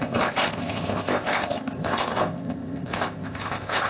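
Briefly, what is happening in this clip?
Irregular clicks and light clatter of hard parts being handled: the plastic tube-holder cups and the metal bracket strip of a solar water heater's tube collector.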